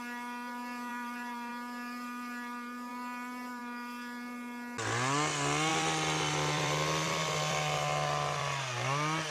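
Small two-stroke engines of vintage Stihl tools: a Stihl BG 61 blower running steadily at high speed. About four and a half seconds in it cuts to a louder Stihl HS 60 hedge trimmer engine running under load, which near the end revs up and down several times in quick succession.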